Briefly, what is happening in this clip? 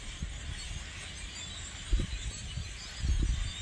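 A huge flock of blackbirds calling all at once: a dense, continuous squeaky chatter.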